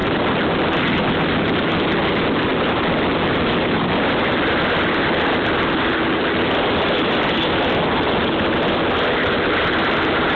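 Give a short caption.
Engine and propeller of a single-engine light aircraft droning steadily and loudly in cruise flight, heard from inside the cockpit.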